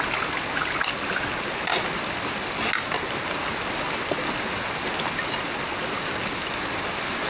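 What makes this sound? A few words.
clicks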